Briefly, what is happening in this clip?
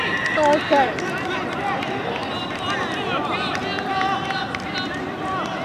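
Overlapping shouts and calls of rugby players on an outdoor pitch.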